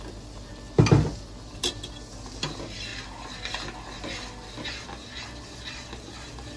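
Utensil stirring a poblano cream sauce in a pot as the blended chile mixture is worked into the flour-and-oil roux, with repeated light clicks and scrapes against the pot. One heavy knock about a second in is the loudest sound.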